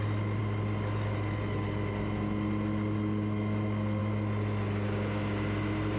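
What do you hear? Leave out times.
Lawn mower engine running steadily at constant throttle while mowing, with an even, unchanging hum.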